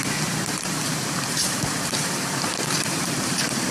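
Dry fallen leaves crackling in short irregular clicks as macaques shift and step on the leaf litter.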